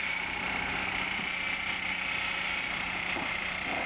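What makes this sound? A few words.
excavator engine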